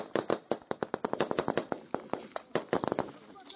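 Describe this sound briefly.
Rapid small-arms fire.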